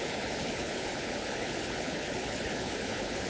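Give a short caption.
Steady, unchanging hiss of white noise, played to soothe a crying baby to sleep.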